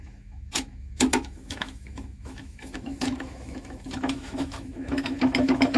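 Rapid mechanical clicking and ticking of metal wood-lathe parts worked by hand at the chuck and mandrel. A few separate sharp clicks come first, then from about halfway a fast, dense run of ticks that grows louder toward the end.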